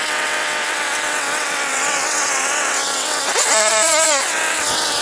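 Small two-stroke engine of a handheld gas trimming tool: it comes down from a high rev to idle right at the start, revs up sharply about three seconds in, drops back and then cuts off abruptly near the end.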